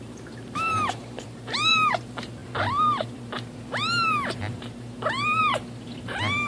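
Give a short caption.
Young kitten mewing over and over, short high mews that rise and fall in pitch.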